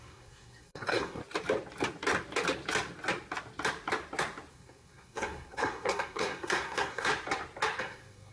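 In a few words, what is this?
chopping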